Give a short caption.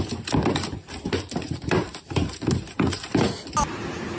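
A crow cawing.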